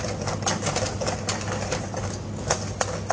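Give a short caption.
Wire balloon whisk beating egg-yolk sabayon in a stainless steel bowl: a fast, steady run of clicks and scrapes as the wires strike the metal, while the yolks are whisked over boiling water to thicken. A steady low hum runs underneath.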